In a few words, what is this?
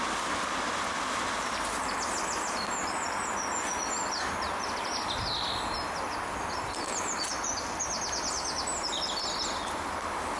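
bird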